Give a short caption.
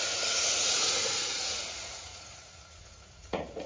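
Hot tempering oil in a steel pot hissing and sizzling loudly as a wet ground paste is poured in.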